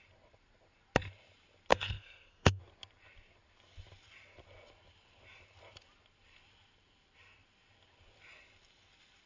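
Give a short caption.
Sharp knocks and clatters of abseiling gear on or against the helmet-mounted camera.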